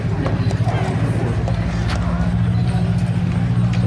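Light, irregular clicks of a plastic ball hockey ball being stickhandled on a plastic sport-tile court, over a steady low hum.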